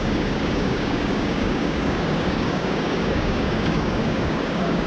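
Steady rushing noise of a fast mountain river running white over boulders.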